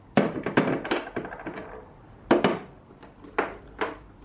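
Metal tools and parts clinking and knocking as they are set down and moved about on a steel workbench: a quick cluster of knocks in the first couple of seconds, then three more single sharp knocks.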